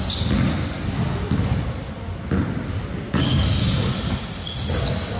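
Basketball game play on an indoor court: the ball bouncing with dull thuds, players' footsteps, and a few short high squeaks of shoes on the floor.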